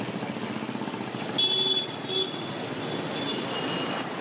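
Steady street traffic noise, with two short high beeps about one and a half and two and a half seconds in.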